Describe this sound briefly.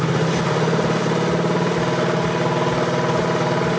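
Predator 212cc single-cylinder four-stroke engine with a Stage 1 kit (performance air filter and open header pipe) catching at once and running at high, steady revs: with the freer airflow the idle set for stock is too high and the engine is running away.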